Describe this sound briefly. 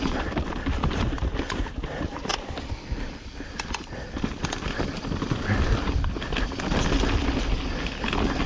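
Mountain bike riding down a rocky dirt trail: tyres rolling over dirt, leaves and rock, with frequent sharp knocks and rattles from the bike over the bumps.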